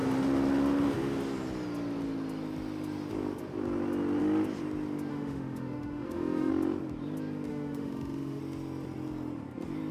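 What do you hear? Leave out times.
Supermoto motorcycle engine under way, its pitch climbing and falling as it accelerates and shifts.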